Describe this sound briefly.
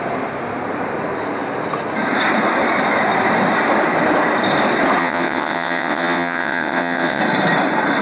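Vintage electric streetcars running on street track: a steady rumble and clatter of steel wheels on the rails.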